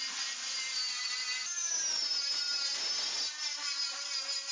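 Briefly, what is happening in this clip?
DeWalt angle grinder with a brush wheel scouring rust off sheet steel, running with a steady whine.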